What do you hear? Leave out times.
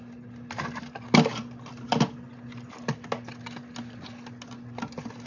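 Scattered small clicks and knocks of hard plastic parts being handled and fitted, with a screwdriver driving a screw into the plastic body of a Big Mouth Billy Bass singing fish as its head motor is reinstalled. A faint steady hum runs underneath.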